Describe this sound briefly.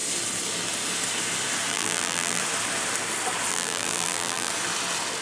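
About half a cup of water poured into a pot of ground spices frying in hot mustard oil.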